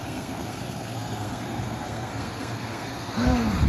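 Small mountain stream running steadily over mossy rocks. A man's voice briefly cuts in near the end.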